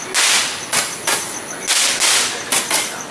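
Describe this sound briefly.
Firecrackers going off: about a dozen sharp bangs at irregular intervals, some echoing briefly.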